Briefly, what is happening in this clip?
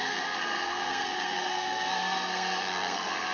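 Paramotor engine running roughly at low speed.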